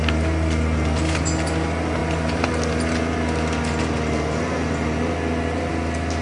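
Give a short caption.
ProSilva S4 forest harvester's diesel engine running steadily under load, with a hydraulic whine that shifts in pitch as the crane and machine work.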